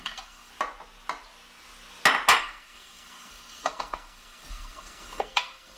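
Glass mixing bowl clinking and knocking against a stainless steel stand-mixer bowl and the counter while dry ingredients are tipped in: a scatter of sharp clinks, the loudest pair about two seconds in.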